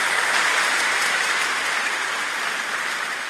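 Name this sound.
applause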